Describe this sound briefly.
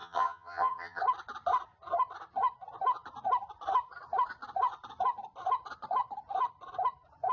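White-breasted waterhen (ruak-ruak) calls played as a bird lure.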